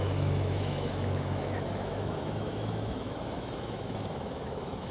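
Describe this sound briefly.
Race convoy cars and vans driving past one after another at low speed, a continuous engine hum that swells and fades as each vehicle goes by.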